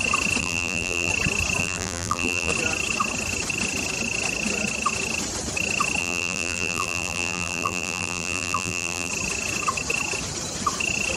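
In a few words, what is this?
insects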